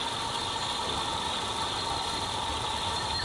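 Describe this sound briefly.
Steady background hiss with a faint even hum.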